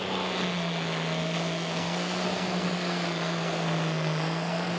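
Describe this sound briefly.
Hot farm pulling tractor's turbocharged diesel engine revving up with a rising turbo whine while hooked to the sled.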